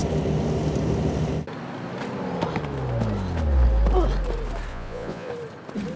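A car engine running steadily, heard from inside the cabin of an old car, cut off suddenly about two seconds in. Then a vehicle's low hum falls steadily in pitch as it passes, loudest midway and fading out, with a few light knocks.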